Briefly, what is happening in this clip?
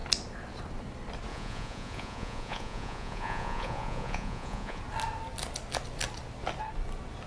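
Eating by hand: fingers working puri and soyabean curry on a steel plate, with scattered small clicks and taps, and chewing.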